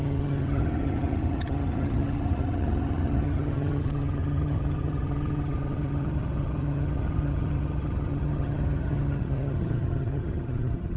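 An old car's engine idling steadily just after a hard start on a flooded engine, its generator now charging. The engine note shifts about nine and a half seconds in.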